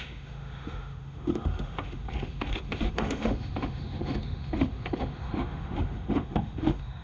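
Irregular clicking and knocking as the luggage-door latch rod and its hardware are handled, starting about one and a half seconds in and stopping near the end. Underneath there is a faint steady high whine and a low hum.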